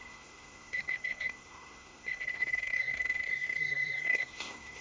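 A handheld metal-detecting pinpointer probe beeping in a dug hole. It gives four short beeps, then about a second later a run of rapid beeps that speed up and merge into a steady tone as it closes on a metal target.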